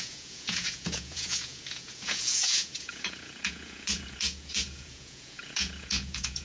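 Studebaker V8 rear main bearing cap, fitted with its rope seal, being seated on the engine block by hand: soft scraping and handling at first, then a series of about eight sharp metal clicks and taps in the second half.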